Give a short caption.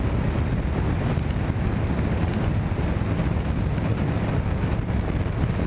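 Motorcycle riding at freeway speed: a steady engine drone under heavy wind and road noise on a camera mounted low on the bike.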